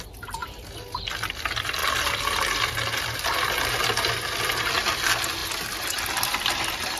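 Fresh milk poured in a thin stream from a plastic jug into a plastic bottle, a steady trickling fill that sets in about half a second in.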